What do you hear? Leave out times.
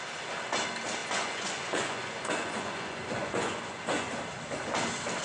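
Steel wheels of double-deck passenger coaches clacking over rail joints as the arriving train rolls past, in irregular sharp clacks over a steady rumble.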